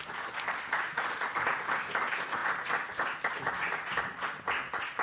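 Audience applauding steadily in an auditorium, many hands clapping at once.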